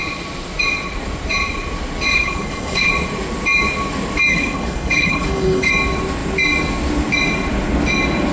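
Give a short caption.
Commuter train pulling into the station past the platform.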